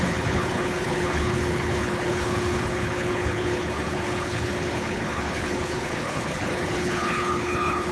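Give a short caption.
Steady industrial hum of a paper baler's floor conveyor and a skid-steer loader's engine working the paper pile.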